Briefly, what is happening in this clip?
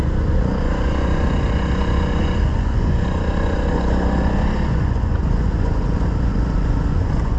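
Single-cylinder dual-sport motorcycle running under way, its revs rising and falling, over a steady rushing noise.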